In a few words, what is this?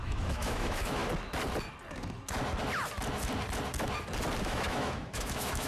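gunfire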